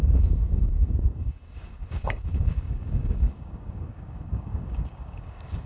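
A golf driver strikes a ball off the tee: a single sharp click about two seconds in, over wind rumbling on the microphone.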